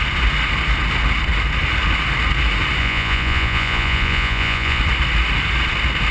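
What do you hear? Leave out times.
Motorcycle cruising at steady road speed: a constant rush of wind over the microphone with the engine and road rumble running underneath, and the engine note rising and falling slightly now and then.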